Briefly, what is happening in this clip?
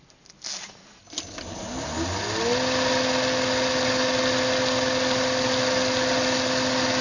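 Metal clicks and knocks of a tool holder being fitted to a lathe's quick-change toolpost.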